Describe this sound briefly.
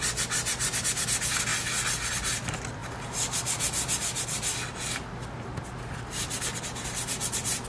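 Something rubbed back and forth on a small square of red sandpaper in three runs of quick, scratchy strokes.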